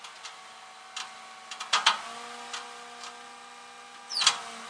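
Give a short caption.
Metal clicks and clanks of tie-down hardware being fitted and tightened at a car's front wheel on a flatbed tow truck's deck. A few scattered clicks come first.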